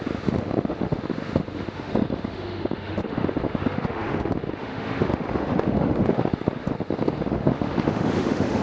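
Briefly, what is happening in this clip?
Motorcycle riding at road speed: wind buffeting the onboard camera's microphone, with engine and road noise underneath.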